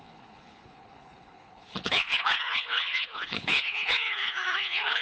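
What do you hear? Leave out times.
Scottish Fold cat growling low.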